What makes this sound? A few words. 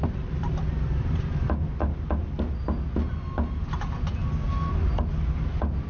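cleaver chopping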